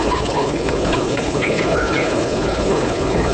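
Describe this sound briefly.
Small birds chirping and calling.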